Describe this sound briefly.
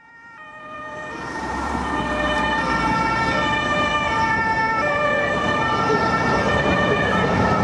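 An emergency vehicle's two-tone siren (Martinshorn) alternates between two pitches.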